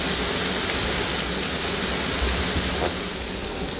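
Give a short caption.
Thick ribeye steaks sizzling steadily on a hot barbecue grill as they cook.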